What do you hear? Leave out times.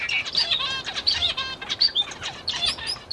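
A mixed flock of small aviary birds chirping and calling over one another in a dense, continuous chorus.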